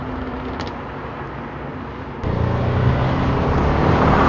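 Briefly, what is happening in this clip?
Audi S4 Avant with its 3.0-litre turbocharged V6, in a run of roadside drive-bys. The car approaches and passes several times, each pass swelling in engine and tyre noise, and on some passes the engine note climbs as it accelerates. The sound breaks off abruptly between shots.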